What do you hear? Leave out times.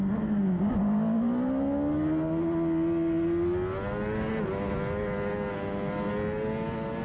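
Honda CBR1000RR Fireblade superbike's inline-four engine running at high revs, with steady wind rush on the onboard microphone.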